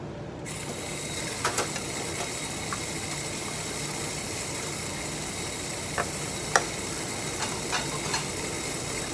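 Water running steadily from a tap into a stainless steel sink, starting just under half a second in, with several sharp clinks of dishes and bowls being rinsed and set in a dish rack.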